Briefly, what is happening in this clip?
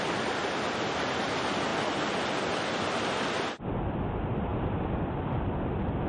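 Steady rush of river water tumbling over boulders in rapids and small cascades. Its tone changes abruptly several times, now fuller and deeper, now brighter.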